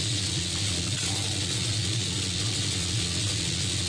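Steady background hiss with a low hum, and three small plastic clicks (near the start, about a second in, and near the end) as a Beyblade top is handled and pushed against its launcher while being fitted in.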